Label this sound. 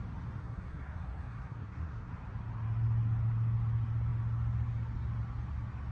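engine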